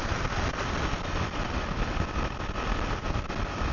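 Bajaj Platina 110 motorcycle's single-cylinder engine running steadily while the bike cruises, heard through a dense, even rush of wind and road noise.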